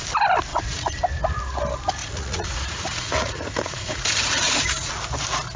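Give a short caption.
Sitting hen calling as eggs are taken from beside her.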